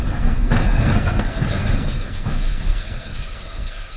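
Mine train roller coaster car running along its track, a steady low rumble and rattle. A louder clatter starts just under a second in, and the sound gets quieter over the last second or so.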